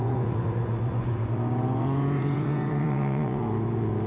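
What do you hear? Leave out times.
Motorcycle engine running under way, holding steady revs that change in steps.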